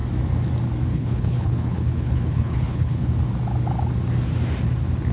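Domestic cat purring steadily: a continuous low rumble with a fine fast flutter.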